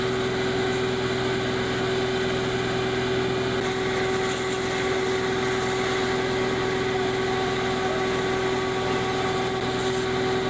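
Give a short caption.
An engine running steadily at constant speed, giving an unchanging hum.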